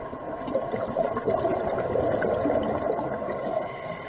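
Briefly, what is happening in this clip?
Scuba diver breathing through a regulator underwater.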